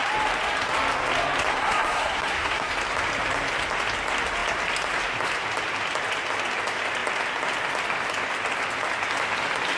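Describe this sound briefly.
Sustained audience applause, dense and steady, filling the hall after a live tango performance ends.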